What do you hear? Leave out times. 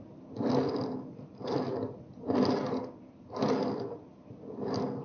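Scratch-built HO-scale decapod locomotive chassis rolled back and forth on the track: its metal driving wheels run on the rails and the side rods clatter as they turn.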